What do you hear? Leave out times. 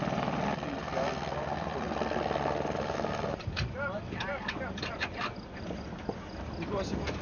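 Helicopter flying overhead.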